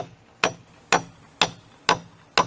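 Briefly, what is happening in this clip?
Hammer driving a 1-inch oak peg through a mortise-and-tenon joint in a timber frame.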